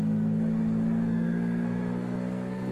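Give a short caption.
MZ ETZ 250's single-cylinder two-stroke engine pulling under load on the road.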